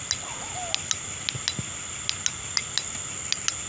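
Small sharp clicks of a handheld flashlight being worked at its switch or battery, about a dozen at uneven intervals, several in quick pairs, while the light is dim. A faint steady high tone runs underneath.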